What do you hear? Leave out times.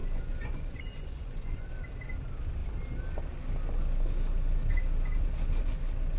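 Low, steady rumble of a safari vehicle's engine, with a few scattered bird chirps.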